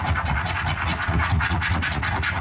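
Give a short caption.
A lottery scratch card being scratched off with a coin: rapid, continuous rasping strokes as the coin edge scrapes the latex coating.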